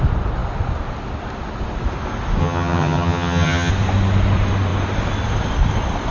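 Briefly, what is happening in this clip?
Wind rushing over a bicycle-mounted camera's microphone while riding, mixed with road and passing car traffic.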